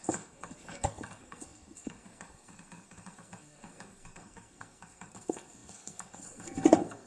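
Hand mixing and kneading flour and water into naan dough in a stainless steel bowl: soft squishing with scattered knocks against the bowl, the loudest a quick cluster of knocks about six and a half seconds in.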